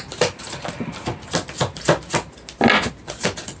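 A deck of tarot cards being shuffled by hand, the cards flicking and slapping against each other in a quick, irregular run of short clicks, the loudest about three seconds in.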